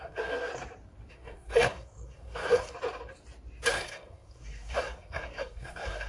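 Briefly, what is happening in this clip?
Gloved fingers rubbing and scraping at a clock's hands and centre spindle while working the hands off, in irregular bursts, with a couple of sharp clicks.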